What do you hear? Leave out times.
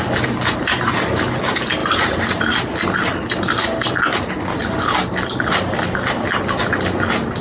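Close-miked chewing of puri with chickpea curry, full of wet mouth clicks and smacks.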